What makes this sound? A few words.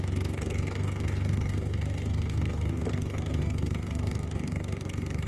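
tractor engine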